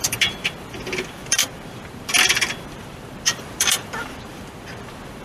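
Sharp metallic clicks and clinks of tools and tooling being handled while an end mill is fitted into a milling machine's spindle, with a brief rattle about two seconds in. The mill is not running.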